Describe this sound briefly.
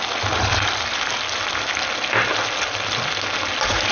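Chicken pieces sizzling in soy sauce in a nonstick frying pan, a steady hiss, stirred with a wooden spatula that gives a few sharp taps against the pan.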